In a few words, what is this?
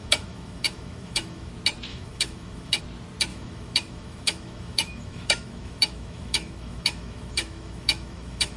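clock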